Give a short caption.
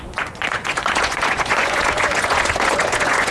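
Audience applause.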